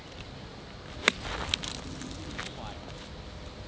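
A golf club striking a ball off a cart path: one sharp, crisp click about a second in, over a steady low rumble of wind on the microphone.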